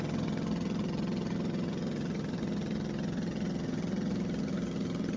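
Engine of a small wooden passenger boat running steadily under way, heard from on board as a loud, even drone.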